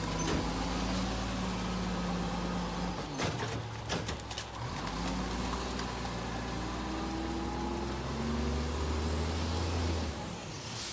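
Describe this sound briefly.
Mack MR rear-loader garbage truck's diesel engine running, speeding up and slowing several times as the rear packer cycles and the truck moves up to the next stop.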